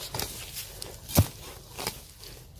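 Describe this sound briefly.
A hand digging tool striking and scraping into soil to dig out a wild bellflower root, with three loud sharp strikes spread through and lighter scrapes and dry-grass rustling between them.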